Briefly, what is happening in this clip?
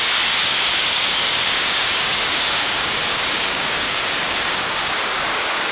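Loud, steady rush of airflow over a camera mounted on the outside of a Pitts biplane in flight.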